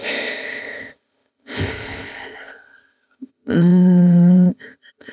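A woman sighs twice, two soft breaths out, then gives a level hummed "mmm" for about a second near the end: a hesitation sound while she searches for words.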